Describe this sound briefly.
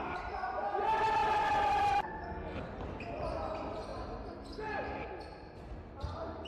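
A basketball bouncing on a wooden gym floor during play, with players' voices calling out, echoing in a large sports hall.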